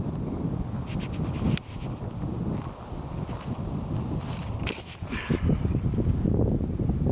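Wind buffeting the microphone: a steady, gusty low rumble, with two sharp clicks, one about one and a half seconds in and one about four and a half seconds in.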